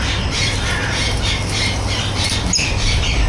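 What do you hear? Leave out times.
Birds squawking and chirping over and over.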